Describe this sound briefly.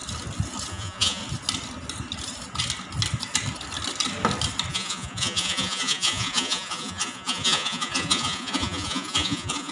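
Wire whisk beating egg and sugar in a metal bowl: a fast, continuous rattle of the wires striking and scraping the bowl's sides, pausing briefly a couple of times.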